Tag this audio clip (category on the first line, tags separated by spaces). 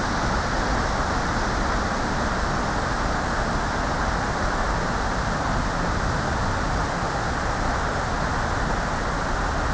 Soundscapes > Nature
phenological-recording soundscape sound-installation alice-holt-forest weather-data field-recording data-to-sound artistic-intervention nature natural-soundscape raspberry-pi Dendrophone modified-soundscape